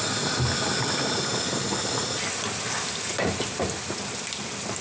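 Seasoned salmon pieces sizzling in olive oil in a nonstick frying pan. About halfway through a plastic spatula starts scraping and turning them, a few short strokes against the pan.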